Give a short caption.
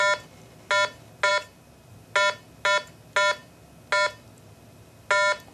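Eleven short, same-pitched confirmation beeps from a RATH SmartPhone elevator emergency phone, one for each key pressed on its keypad, at uneven spacing: an eleven-digit 800 number being keyed into the phone in programming mode.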